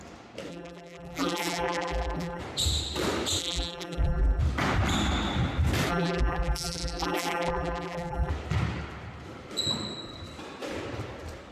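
Squash rally: the ball struck by rackets and smacking off the walls and floor of a squash court, each hit ringing with the court's echo, mixed with short high squeaks of court shoes on the wooden floor and heavy footfalls.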